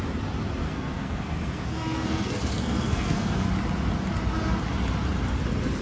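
Steady low rumble of motor traffic.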